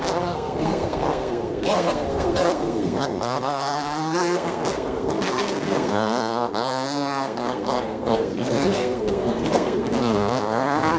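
Several motocross bike engines running and being revved at the starting line, their pitch rising and falling again and again.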